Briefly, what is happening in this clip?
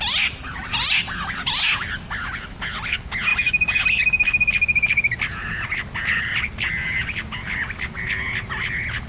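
Bush quail calling: runs of short, sharp notes, quickening into fast series at times.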